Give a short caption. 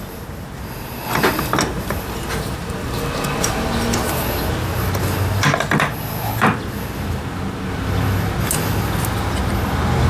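Scattered metallic clicks, clinks and knocks as a starter motor is seated against a Honda Silver Wing 600 scooter engine and its bolts are worked in with hand tools.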